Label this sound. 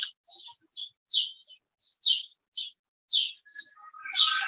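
bird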